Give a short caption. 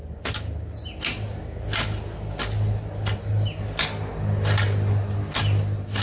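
Hoe blade chopping and scraping into garden soil in quick, regular strokes, each one a sharp knock.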